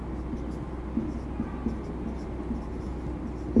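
Marker pen writing on a whiteboard in short, irregular strokes, over a steady low hum.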